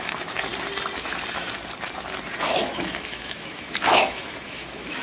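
Coconut, milk and date-palm jaggery filling simmering in a pan with a steady sizzle, and two stirring strokes through it, about a second and a half apart, a little past the middle.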